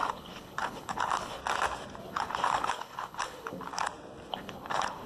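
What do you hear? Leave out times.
Plastic 3x3 Rubik's cube being turned by hand, its layers clicking and clacking in quick, irregular runs of turns as an algorithm is worked through.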